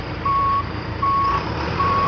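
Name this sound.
backhoe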